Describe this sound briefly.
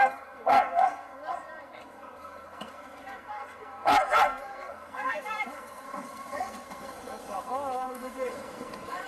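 Many sled dogs yipping, barking and whining together in an excited chorus.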